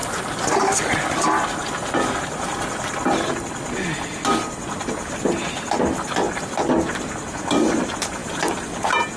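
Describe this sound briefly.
A metal ladle stirring a wok of vegetable stew.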